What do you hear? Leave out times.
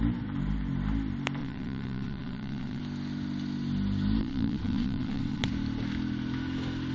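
Honda Today JA4's small three-cylinder engine running just after a start.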